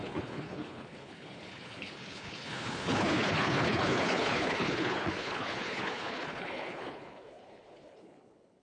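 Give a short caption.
Thunderstorm with heavy rain.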